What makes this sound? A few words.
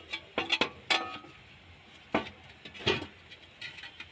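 fuel pump cover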